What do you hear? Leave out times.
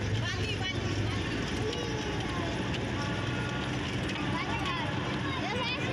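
Steady engine hum and road noise inside a moving road vehicle, with indistinct voices over it.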